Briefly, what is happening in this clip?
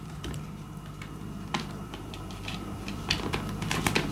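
Light clicks and taps of a cat pawing at a cotton swab and a cable on a wooden floor, over a steady low hum.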